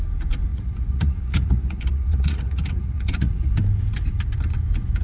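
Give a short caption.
Scattered metal clicks and clinks of hands and a tool working at a car battery's cable terminals, over a steady low rumble.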